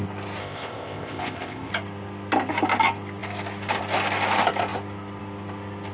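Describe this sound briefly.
A metal spoon scraping and clinking against a ceramic bowl as a thick paste is stirred and scooped, in three short bouts.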